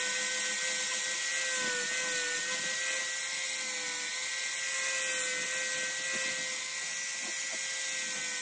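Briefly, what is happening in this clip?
Handheld angle grinder with a sanding disc running steadily with a high whine as it sands the edge of a pine board.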